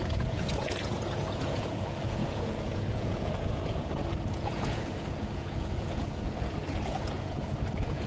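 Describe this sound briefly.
Steady drone of a boat engine over the wash of calm sea water, with a few short sharp clicks.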